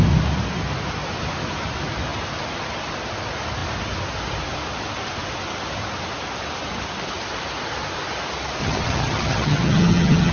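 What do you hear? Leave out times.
Heavy rain falling steadily, a constant hiss, with two low rumbles.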